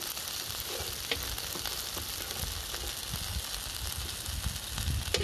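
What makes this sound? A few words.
sizzling meat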